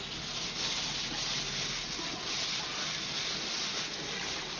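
Water trickling from a plastic dipper onto wet grated coconut in a bucket as it is squeezed by hand to press out coconut milk; a steady watery splashing hiss.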